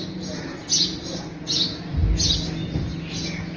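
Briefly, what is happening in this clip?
Male house sparrow chirping.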